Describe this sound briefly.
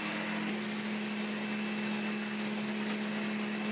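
A pressure washer running steadily, its pump motor giving a constant hum under the hiss of the water jet spraying onto stone paving slabs.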